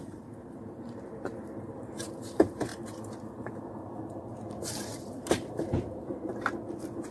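Split firewood logs knocking together as they are pulled from a woodpile and gathered into an armload: a sharp wooden clack about two and a half seconds in and a few more near the end. Under them a faint steady rumble of a passing train.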